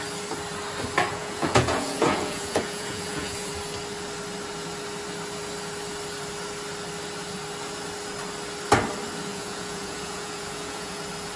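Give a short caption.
Vacuum cleaner running steadily with a constant whine, with irregular knocks and scrapes as it works inside an opened tumble dryer, sucking out dust.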